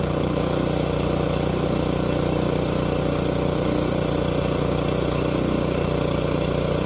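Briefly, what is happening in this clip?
Small gasoline engine of a portable circular-blade sawmill running steadily at a constant speed.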